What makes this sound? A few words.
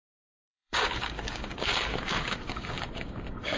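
card pack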